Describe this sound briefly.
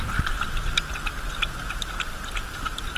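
A dog lapping water from a stainless steel bowl.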